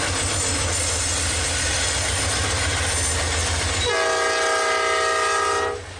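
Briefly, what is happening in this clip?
Diesel freight locomotives passing close by with a heavy, low engine rumble.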